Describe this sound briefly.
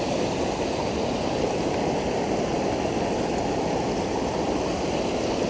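Steady rush of river water pouring through rapids, an even noise with no distinct splashes.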